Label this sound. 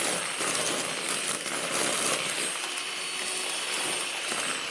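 hand mixer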